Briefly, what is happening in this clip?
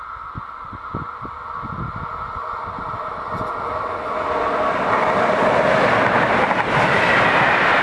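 Freight train of rail tank wagons passing.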